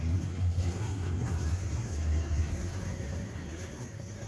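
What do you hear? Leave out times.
Double-stack intermodal container freight train rolling past.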